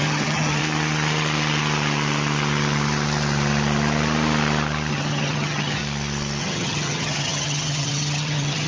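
Diesel engine of a New Holland 5500 Turbo Super tractor running hard under load as it pulls a heavily loaded soil trolley, giving a steady, loud drone. Its pitch sags slightly near the end.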